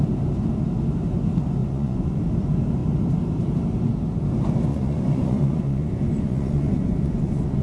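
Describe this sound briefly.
Steady low rumble inside a jet airliner's cabin at cruise: Rolls-Royce turbofan engines and airflow over the fuselage, unchanging throughout.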